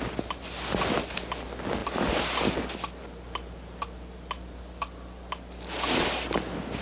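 Steady ticking, about two ticks a second, clearest in a quieter stretch in the middle. Louder rustling or shuffling comes at the start and again about five and a half seconds in.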